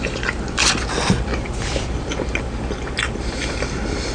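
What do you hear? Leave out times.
A person chewing a mouthful of sauced buffalo chicken bites close to the microphone: soft, wet chewing with a handful of sharp clicks and smacks scattered through.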